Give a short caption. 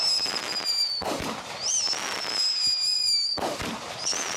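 Consumer firework firing a series of whistling shots.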